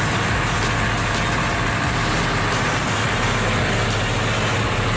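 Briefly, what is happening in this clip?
Heavy diesel machinery running steadily: a low, even engine hum, idling, from the trucks, crane and generator working a pile-unloading site.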